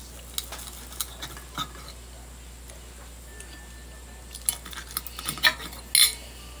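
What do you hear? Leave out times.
Fork clinking and tapping on a plate during a meal.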